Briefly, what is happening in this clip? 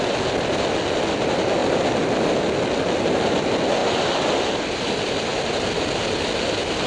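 Wind rushing over the camera microphone on a Yamaha FZ6-R motorcycle moving at road speed: a steady noisy rush that swells and eases a little, with no clear engine note standing out.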